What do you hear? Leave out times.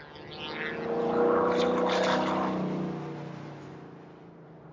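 Race cars on a road course going past one after another, each engine swelling loud as it passes and fading away, its note rising and falling with the throttle.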